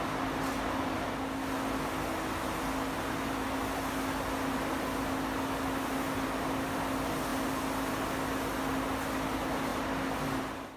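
Paint booth ventilation fan running loudly with a steady hum and a rush of air, then shutting down about a second before the end, leaving a much quieter hiss.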